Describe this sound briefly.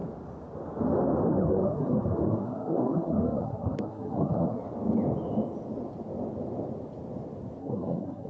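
Rolling thunder.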